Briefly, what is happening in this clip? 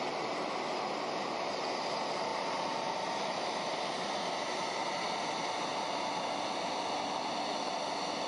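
John Deere 6910 tractor's six-cylinder diesel engine running steadily under field load.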